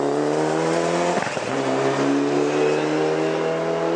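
Rally car engine at high revs under hard acceleration, its pitch slowly climbing. It breaks off briefly about one and a half seconds in, then picks up again and climbs.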